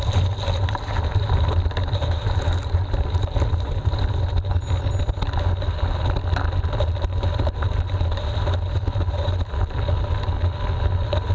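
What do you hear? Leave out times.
Mountain bike riding along a rough, muddy track, picked up by a camera on the bike or rider: a steady deep rumble of tyres and wind on the microphone, with scattered clicks and rattles from the bike.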